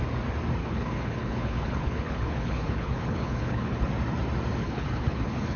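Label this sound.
room noise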